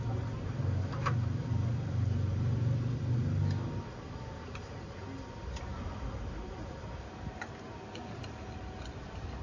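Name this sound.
spoon on bowl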